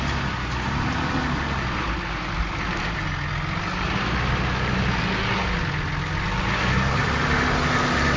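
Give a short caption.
Off-road 4x4's engine running at low revs while it crawls the vehicle over a rough trail obstacle, its pitch wavering up and down with the throttle and slowly growing louder.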